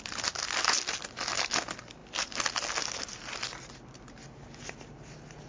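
Crinkling and tearing of a jumbo baseball-card pack's plastic wrapper as it is ripped open, for about four and a half seconds, then only quiet handling.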